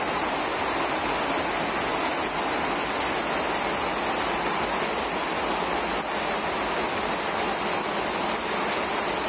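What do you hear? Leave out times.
Heavy monsoon rain falling steadily on corrugated tin roofs and a flooded yard, an even, unbroken downpour.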